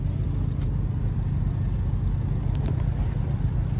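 Luggage wheels rolling over paving stones, a steady low rumble.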